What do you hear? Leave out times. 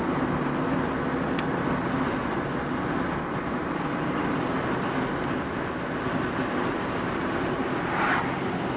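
Steady road and engine noise of a moving car heard from inside the cabin, with a low even drone underneath.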